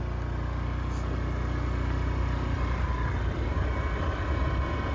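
Small motor scooter running steadily while being ridden: a low engine drone with a faint steady whine above it.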